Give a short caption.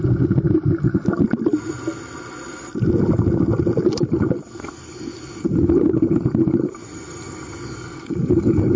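Scuba diver breathing through a regulator underwater.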